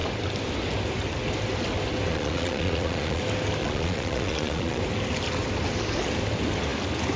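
Pool water sloshing and splashing, with wind rumbling on the microphone. A faint steady hum runs underneath and stops abruptly near the end.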